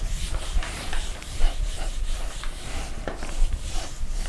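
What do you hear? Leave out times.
Whiteboard eraser rubbing back and forth over a whiteboard in repeated strokes, wiping off marker writing.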